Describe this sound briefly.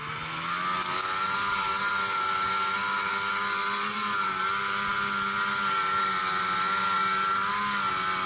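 Ski-Doo Mach Z 1000 SDI snowmobile's two-stroke engine pulling steadily at high revs while riding, its pitch rising and falling slightly with the throttle.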